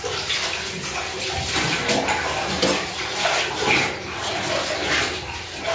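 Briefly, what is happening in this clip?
Steady rushing hiss of a lit gas stove burner heating a small steel pan of milk, with faint light knocks now and then.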